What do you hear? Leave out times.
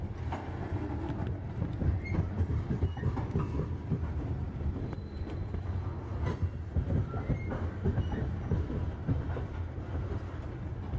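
Coal train's aluminium gondola cars rolling past at close range: a steady low rumble of wheels on rail, with wheels clacking over rail joints and occasional brief wheel squeals.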